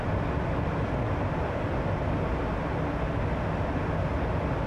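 Steady rush of engine and airflow noise on the flight deck of a Gulfstream G150 business jet in flight, its two turbofans running evenly with a low hum underneath.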